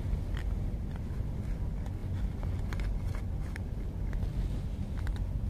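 Two cats crunching dry kibble: irregular, crisp crunches and clicks over a low, steady rumble.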